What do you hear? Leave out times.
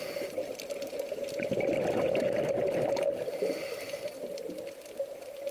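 Scuba diver breathing through a regulator underwater.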